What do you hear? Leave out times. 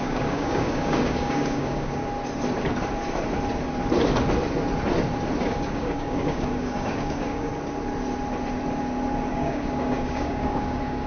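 Tobu 9000 series commuter train running, heard from inside the car: a steady rumble with an even electrical whine from the traction equipment (an armature-chopper set), and now and then a knock of the wheels over rail joints.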